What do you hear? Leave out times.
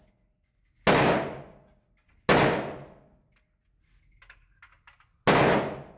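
HK G36 rifle fired in single shots.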